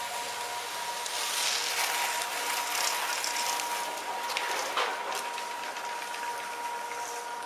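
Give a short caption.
Chairlift station machinery running, a steady whine over a hiss.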